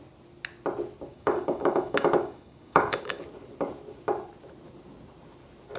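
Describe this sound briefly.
Steel tweezers and small metal lock parts clicking and clinking against the brass body of a Rosengrens 32A81S disc detainer lock as it is taken apart, in several short bursts of rattling clicks.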